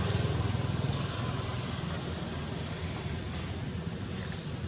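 Outdoor background noise: a low rumble that fades over the first couple of seconds and then holds steady, with short high chirps about once a second.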